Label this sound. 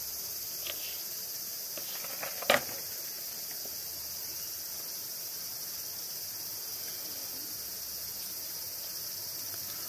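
insects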